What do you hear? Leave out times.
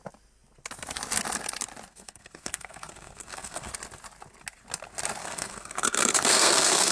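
Plastic pet-food bag crinkling as it is handled.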